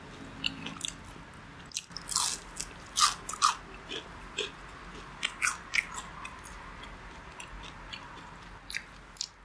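Biting into and chewing crunchy deep-fried pork with a salted batter coating, a string of sharp crunches and crackles from the crust. The loudest bites come about one and a half to three and a half seconds in, with smaller crackles as the chewing goes on.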